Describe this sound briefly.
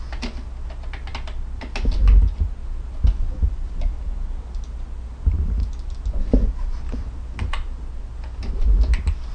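Typing on a computer keyboard mixed with mouse clicks, as irregular short key presses and clicks coming in a few bursts.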